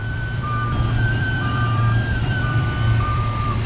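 Cotton module truck's diesel engine running steadily while its reversing alarm beeps about once a second as it backs under and loads a cotton module, with a steady high whine over the engine.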